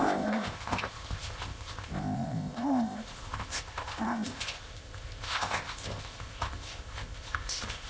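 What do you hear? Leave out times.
Five-week-old Australian labradoodle puppies playing.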